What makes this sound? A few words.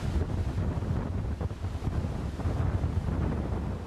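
wind and rain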